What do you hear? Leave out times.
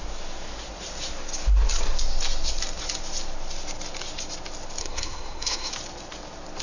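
Hand leatherworking noises.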